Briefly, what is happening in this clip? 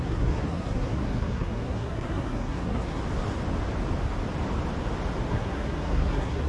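Ocean surf breaking on a rocky shoreline.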